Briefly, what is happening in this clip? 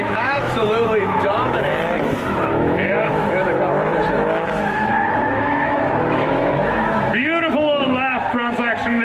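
Drift cars in a tandem run, led by a Toyota Supra: engines revving up and down hard with tyres squealing and skidding as they slide sideways through the corners.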